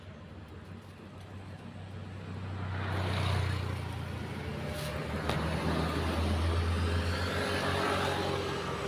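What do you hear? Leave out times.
Motor vehicles passing along the road.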